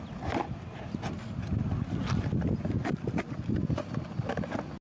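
Cardboard firework box handled and opened by hand: a run of sharp taps and clicks from the cardboard with soft rustling and scraping between them. The sound cuts off suddenly just before the end.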